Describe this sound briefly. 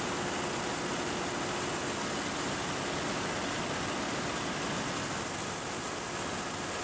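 MTU/Detroit Diesel 12V4000 V12 diesel engine of a 1650 kW generator set running at a steady speed: loud, even engine noise with a steady high whine over it.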